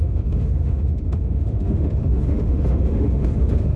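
Inside the cabin of a manual car on the move: a steady low rumble of engine and road noise.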